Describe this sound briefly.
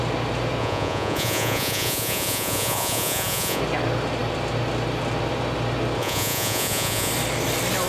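Pneumatic drum sander running with a steady motor hum, while small wooden intarsia pieces are pressed against the sanding sleeve to shape them. The rasping sanding noise comes and goes in spells as each piece touches the drum and is pulled away.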